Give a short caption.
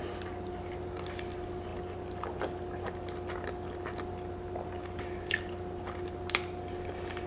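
A person chewing and slurping creamy fettuccine Alfredo, with scattered short wet clicks and smacks. A faint steady hum runs underneath.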